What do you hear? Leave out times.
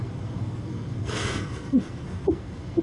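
Domestic cat making about five short, squeaky chirps in quick succession, with two breathy sniffs close by, one just before the chirps and one right after.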